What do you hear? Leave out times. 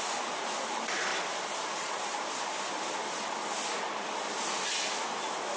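A chalkboard being wiped clean with a duster: soft, repeated rubbing strokes.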